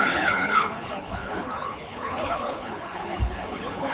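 Several people chatting at once in a large hall, overlapping voices with no one voice standing out. A brief low thump comes about three and a half seconds in.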